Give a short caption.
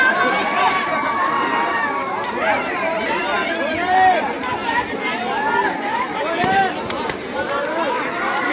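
A crowd of many people shouting and calling out at once, voices overlapping, with a few sharp cracks cutting through.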